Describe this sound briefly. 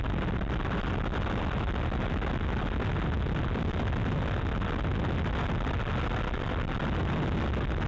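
Loud, steady wind rushing over a keychain camera's microphone on a moving sport bike, near the point of distortion, with the 2008 Honda CBR1000RR's inline-four engine running underneath it.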